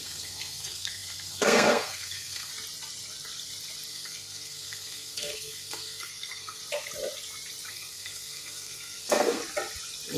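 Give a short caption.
Banana-flower lentil fritters (garelu) deep-frying in hot oil: a steady sizzling hiss.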